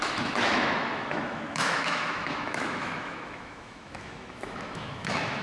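Ball hockey play: sticks and the hard plastic ball knocking, a series of sharp, echoing cracks. The loudest comes about half a second in, with a quieter lull in the middle before another crack near the end.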